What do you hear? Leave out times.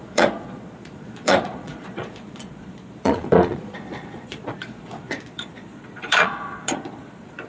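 Metal parts of a homemade centrifugal casting machine clicking and knocking as it is handled and reassembled by hand, the knocks ringing briefly.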